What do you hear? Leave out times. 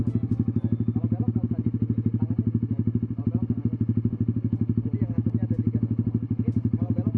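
Small race motorcycle's engine idling steadily.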